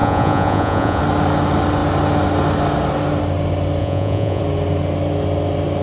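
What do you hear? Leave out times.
An engine running steadily at a constant speed.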